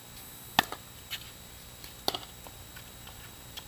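Pickleball paddles striking a plastic pickleball in a rally: three sharp pops about a second and a half apart, the first, about a second in, the loudest, with fainter ticks between.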